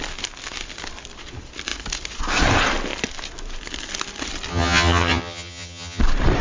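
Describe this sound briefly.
Hands squeezing and crumbling handfuls of crushed gym chalk powder mixed with pigment powder.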